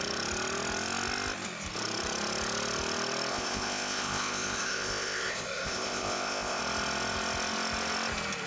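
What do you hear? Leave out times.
Honda Chaly CF70's small single-cylinder four-stroke engine pulling under way, its freshly overhauled engine running on a newly set carburettor.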